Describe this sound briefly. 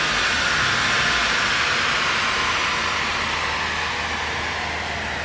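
Porsche 996 Turbo's twin-turbo flat-six through a SCART stainless sport exhaust, run on a chassis dyno: it holds a steady low engine speed.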